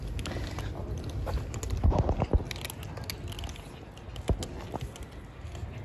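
Cats and kittens crunching dry kibble, with scattered small clicks. About one and a half seconds in comes a brief cluster of louder knocks, the loudest thing heard.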